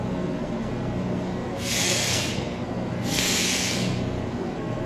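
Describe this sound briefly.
Concarril NM-79 metro train standing at the platform.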